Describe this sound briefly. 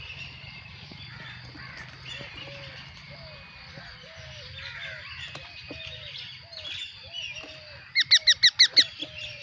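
Several birds chirping and calling.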